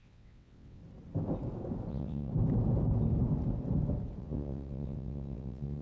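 A deep, rumbling noise that swells up about one and a half seconds in, is loudest a second or two later, then slowly fades.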